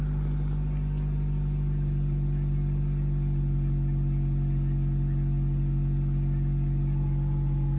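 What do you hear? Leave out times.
Honda Accord 2.2-litre four-cylinder engine just started, idling steadily, heard from inside the car. It is running after its distributor cap and rotor were cleaned of corrosion to cure a misfire.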